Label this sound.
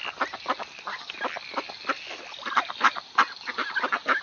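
ducks and geese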